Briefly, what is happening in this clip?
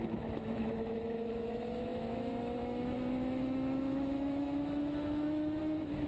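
Onboard sound of a short-track race car's engine at race pace. Its pitch climbs steadily down each straight.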